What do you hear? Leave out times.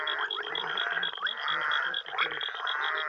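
Night chorus of frogs and toads.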